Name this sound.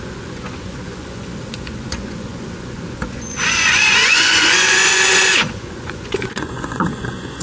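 cordless drill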